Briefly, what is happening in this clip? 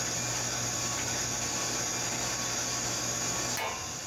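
Hammer blows on the metal of a car's front brake assembly.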